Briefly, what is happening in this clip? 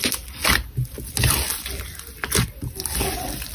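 Elmer's glue slime being squished and kneaded by hand, giving irregular sticky pops and clicks as air pockets burst.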